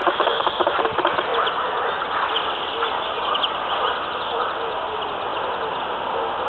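Spawning carp thrashing and splashing in the shallows at the reed edge, a quick run of splashes over the first second and a half. After that there is only a steady outdoor hiss with faint, repeated short chirps.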